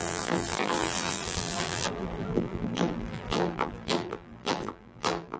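Sledgehammer striking a steel truck chassis rail, about ten sharp metallic blows at an uneven pace, coming faster in the second half. An oxy-acetylene torch hisses for the first two seconds, then stops.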